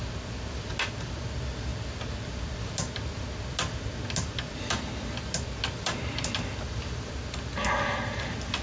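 Scattered sharp clicks as fingers handle the metal and plastic parts of an AKAI GXC-709D cassette deck's opened tape transport, about a dozen irregular clicks, with a short scrape about eight seconds in.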